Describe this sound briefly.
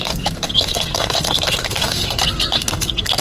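A group of baby chicks peeping continuously while pecking feed from a plastic lid, their beaks tapping on the plastic in quick, irregular clicks.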